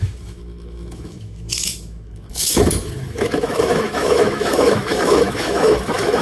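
Beyblade Burst spinning tops in a clear plastic stadium. At first a single top whirs steadily on the stadium floor. About two and a half seconds in, a short hiss and a sharp click are heard as a second top is launched, and then the two spin with a loud, continuous rattling and scraping against each other and the floor.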